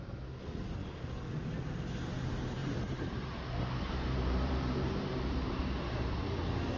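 Road traffic: the steady engine drone of passing motor vehicles, swelling louder about halfway through.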